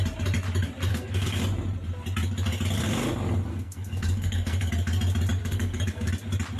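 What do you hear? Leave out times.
Suzuki Steed 400's V-twin engine running at idle with an even throb.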